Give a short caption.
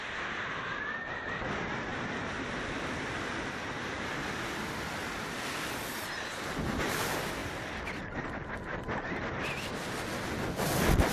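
Wind rushing over the microphone of a camera carried by a falcon in flight: a steady rush of air noise.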